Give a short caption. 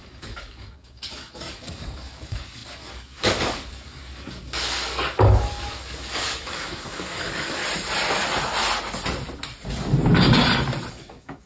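A roll of paper being handled and unrolled across a wooden tabletop.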